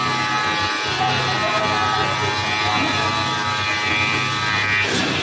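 Three-blade CNC ceramic tile cutting machine's water-cooled saw blades running through a ceramic tile strip: a steady buzzing whine. Near the end the steady tones give way to a rougher noise.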